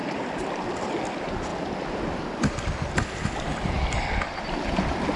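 Fast river current rushing and swirling past granite boulders at the bank, a steady wash of water noise. A couple of brief sharp clicks come a little under halfway through.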